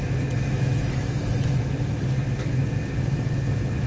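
Steady cabin noise of a jet airliner taxiing, heard from inside the cabin: an even low hum with thin, steady high whines above it.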